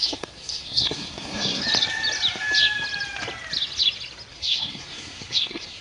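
Chickens calling: quick high chirps repeat throughout, and a long held call sounds in the middle. Faint clicks are scattered among them.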